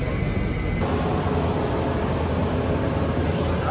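Loud, steady airport apron noise from aircraft and ground equipment running, with a heavy low rumble. About a second in, it changes abruptly from the muffled sound inside an apron shuttle bus to the open tarmac.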